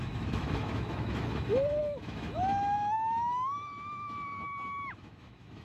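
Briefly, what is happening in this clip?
Big Thunder Mountain mine-train roller coaster rumbling along its track.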